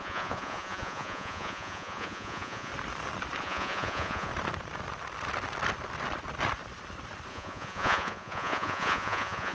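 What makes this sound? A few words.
wind noise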